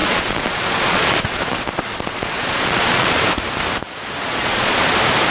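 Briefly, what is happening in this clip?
Radio static from an RTL-SDR receiver tuned to 124 MHz.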